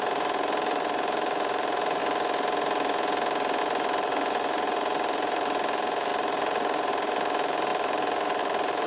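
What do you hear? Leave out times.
8mm film projector running: a steady mechanical whir with a constant hum.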